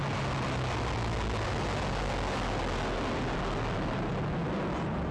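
Loud, steady roar of a low military aircraft formation flying overhead: a Tu-95 strategic bomber's turboprops with an Il-78 tanker and escorting jet fighters, with a low drone under the rushing noise.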